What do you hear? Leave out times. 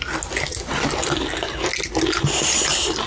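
Crisp nougat crackers crunching as several children bite into them and chew, a dense, irregular run of crunches and small cracks.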